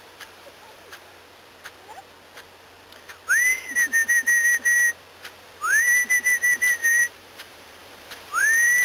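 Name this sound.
whistle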